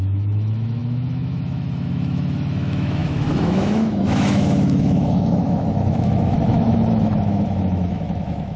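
Sports car driving past: its engine note rises as it accelerates toward the listener, is loudest as it passes close by about four seconds in, then drops in pitch and fades as it drives away.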